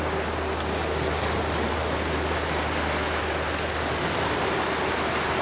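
Steady rushing shore ambience of gentle surf washing against rocks, with a low steady hum beneath it.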